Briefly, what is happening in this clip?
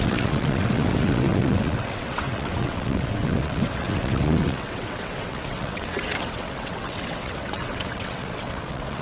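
Fast river current rushing steadily through rapids.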